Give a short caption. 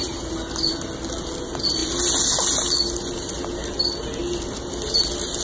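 Dry hay rustling and crackling in irregular bursts as the straw of a nest box is parted, with phone handling noise.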